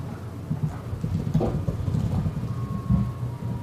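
Computer keyboard typing: faint, irregular light key clicks over a steady low background hum.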